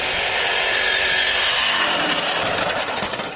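Corded Craftsman reciprocating saw running and cutting through a car's rusty steel exhaust pipe. The motor winds up at the start, runs loud and steady through the cut, then dies away shortly before the end.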